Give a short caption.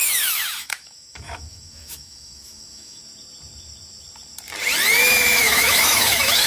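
Corded electric drill boring holes into a wooden plank in several bursts.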